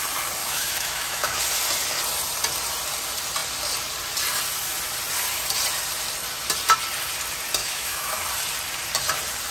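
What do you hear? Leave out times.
Mung, red lentils and chana dal sizzling in oil in a stainless steel pan as they are fried dry (bhuna), stirred with a metal spatula. A steady hiss runs under frequent clicks and scrapes of metal on the pan, with a few sharper taps standing out.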